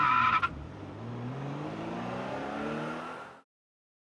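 Car tyres squealing briefly, then a car engine revving up with rising pitch for about three seconds before cutting off abruptly.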